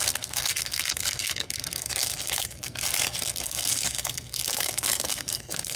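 Plastic wrapper of a pack of trading cards crinkling and tearing as hands open it and handle the cards, a dense, irregular crackle.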